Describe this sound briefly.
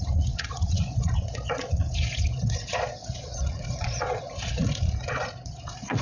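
Seawater dripping and splashing off a fishing net as it is hauled by hand over the side of a wooden outrigger boat, in many small irregular drips and splashes.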